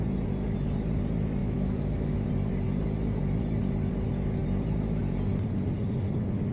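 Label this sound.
hum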